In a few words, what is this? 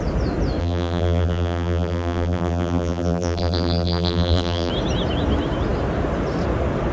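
songbird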